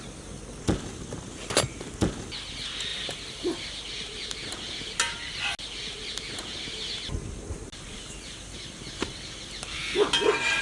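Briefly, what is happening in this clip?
A long metal spatula clinks and scrapes on a flat iron griddle as pancakes are turned and lifted off, in scattered sharp taps.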